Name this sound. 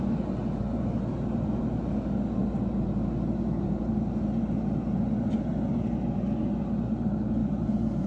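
backhoe loader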